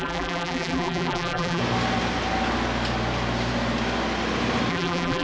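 A steady low mechanical hum, like a motor or fan running, with a few faint clicks.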